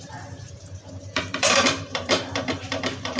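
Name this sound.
plate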